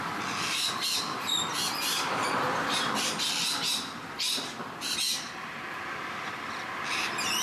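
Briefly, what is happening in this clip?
Rainbow lorikeets calling as they feed: many short, high, shrill calls in quick succession over a steady background noise.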